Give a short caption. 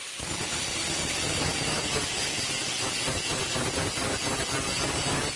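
Electric angle grinder with an abrasive disc grinding the paint off a steel flat bar down to bare metal. The grinding is loud and continuous with a few short breaks.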